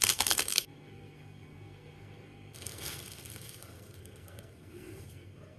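A loud, rapid crackling crunch for about a second as the shell of a cooked giant prawn is bitten into. Then, from about two and a half seconds in, a faint rustling of a plastic bag as a raw giant prawn is handled.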